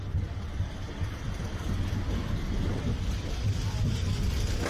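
Steel Force hyper coaster train rolling along its steel track with a low, rough rumble. Near the end, a rapid run of clacks begins as the train reaches the lift hill and the lift chain engages.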